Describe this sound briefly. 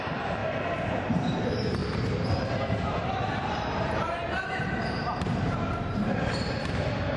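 Basketball game sounds in a gymnasium: a basketball bouncing on the hardwood court with scattered sharp knocks, over constant chatter of players and spectators echoing in the hall.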